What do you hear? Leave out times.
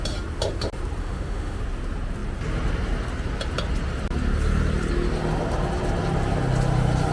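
Gas wok burner running with a steady low rumble, with a few sharp knocks and scrapes of a metal ladle against the wok.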